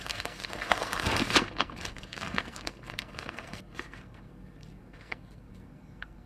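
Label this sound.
paper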